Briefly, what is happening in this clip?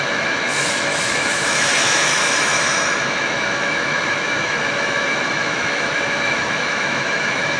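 R46 subway car heard from inside the car as it runs: a steady rumble and hum with a few constant tones.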